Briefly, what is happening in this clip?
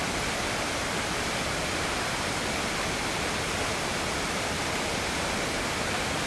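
Recorded waterfall sound.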